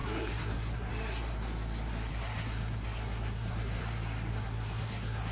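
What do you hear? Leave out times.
Mini excavator's diesel engine running with a steady low drone as the machine moves along on its crawler tracks.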